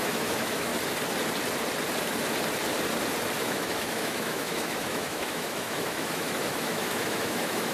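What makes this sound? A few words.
rain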